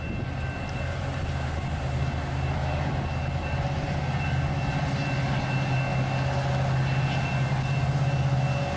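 Canadian National diesel freight locomotives approaching, their engines a steady low rumble that grows louder as they draw near. A few faint, steady high-pitched tones sound above it.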